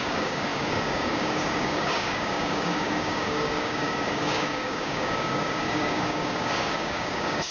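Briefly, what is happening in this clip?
Loud, steady drone of plant machinery inside a chemical works building.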